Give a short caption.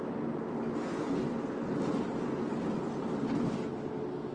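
Inside a moving city bus: steady engine and road rumble, with scattered rattles and knocks from the bodywork.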